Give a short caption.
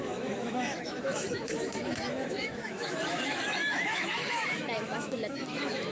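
Crowd of spectators chattering: many overlapping voices at once.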